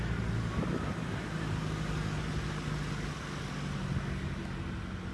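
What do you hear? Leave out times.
Vehicle engine running steadily at low speed, heard from a trailer towed behind it.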